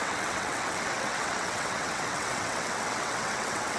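Steady rushing of a strongly flowing river, an even hiss with no breaks.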